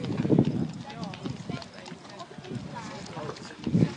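A horse's hoofbeats on a sand arena, with people talking in the background. The thuds are strongest in the first second, then the sound drops quieter until a loud thud at the very end.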